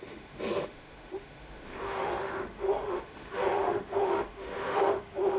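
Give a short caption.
Fingernails scratching and rubbing over the side of a black heeled ankle boot, close to the microphone. It comes as a run of short scratching strokes.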